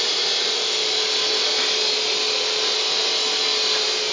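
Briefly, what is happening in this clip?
Steady hiss with a faint steady hum underneath, unbroken throughout.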